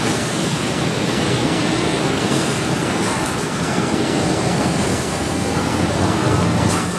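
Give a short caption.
Wire drawing line running: a loud, steady mechanical rumble and rattle.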